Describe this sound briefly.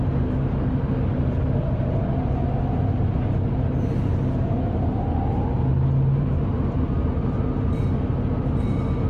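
City transit bus engine running steadily, heard from inside the passenger cabin.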